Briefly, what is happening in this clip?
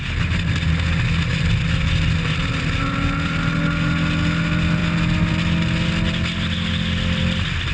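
Historic racing saloon car's engine at racing speed, from a bonnet-mounted onboard camera, revving up through the gears.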